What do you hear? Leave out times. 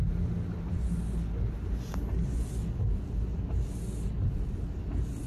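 Car driving on a rain-wet road heard from inside the cabin: a steady low rumble of engine and tyres.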